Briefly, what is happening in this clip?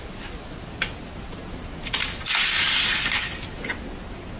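Light clicks and taps of hands handling small die-cast model cars and working their opening doors.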